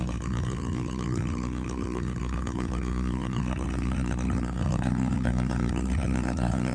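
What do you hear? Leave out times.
Honda CB1000R Black Edition's inline-four engine idling steadily after a cold start, through a full aftermarket exhaust system.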